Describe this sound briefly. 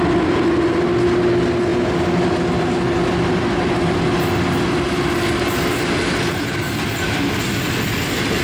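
Electric-hauled passenger train passing at speed, its coaches' wheels clattering rhythmically over the rail joints in a loud, continuous rumble.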